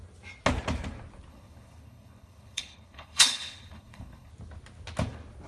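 Four sharp knocks and clacks a second or two apart, the loudest about three and a half seconds in, with a short hiss trailing it.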